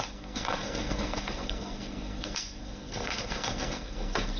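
Thin plastic bottle being handled, giving about five sharp clicks and crackles spread unevenly, over the steady hum of the running aquarium pumps.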